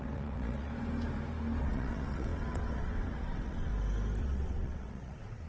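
Engine of a snow-clearing wheel loader running with a steady low rumble, which drops away about four and a half seconds in.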